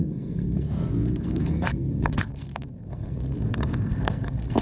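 Dirt bike engines running, their pitch drifting up and down, with several sharp clicks and scrapes close to the microphone.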